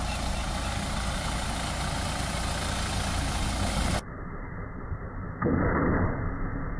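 Mahindra Thar CRDe's four-cylinder diesel engine running at low revs as the jeep crawls over a rough dirt track. The low engine sound is steady, and a sudden louder burst of noise cuts in about five seconds in.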